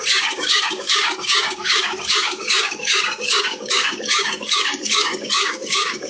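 22 HP old 'black' single-cylinder diesel engine running steadily, with a regular metallic clatter of about four to five knocks a second over a low hum.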